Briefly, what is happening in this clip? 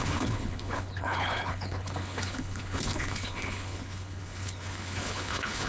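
Fishing pliers working a lure out of a fish's jaw in a landing net.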